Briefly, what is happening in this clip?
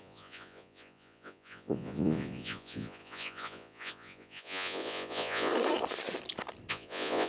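Close-up eating of stir-fried yellow noodles in gravy.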